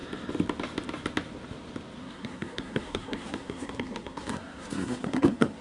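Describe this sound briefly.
Bone folder rubbing and pressing thick vegetable-tanned leather into a contact-cemented seam: a stream of small scrapes and ticks.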